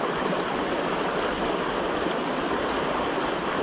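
River water running steadily, a continuous even rush of flowing current.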